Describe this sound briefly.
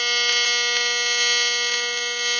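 TIG welding arc from a Canaweld TIG DC 202 Pulse D inverter welder running on one-eighth-inch mild steel.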